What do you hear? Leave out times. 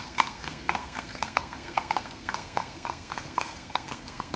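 Horses' hooves clip-clopping on a concrete floor as they walk.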